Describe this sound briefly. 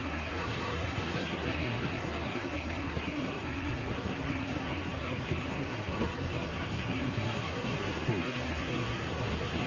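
Motorboat engine running steadily, heard from on board, with a constant thin whine over a dense low drone and the rush of wind and water.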